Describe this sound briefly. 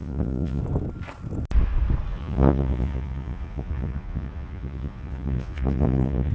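Wind buffeting the camera microphone in a low, uneven rumble, with irregular footsteps in snow.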